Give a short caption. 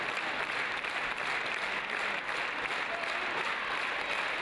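Large audience applauding steadily, a dense, unbroken sound of many hands clapping.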